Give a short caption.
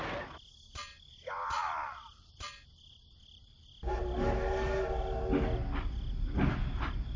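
Battery-powered toy steam locomotive running on plastic track.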